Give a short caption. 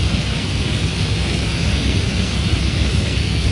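Heavy rain pouring down in a windy storm: a steady rush of rain with a low rumble of wind underneath.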